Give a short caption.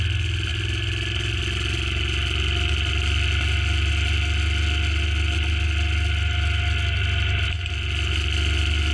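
Suzuki Intruder C800's 805 cc V-twin engine running steadily as the motorcycle is ridden along a road.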